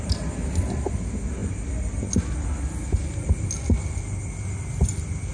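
Scattered soft knocks and taps over a steady low hum, with a faint high steady chirring like night insects.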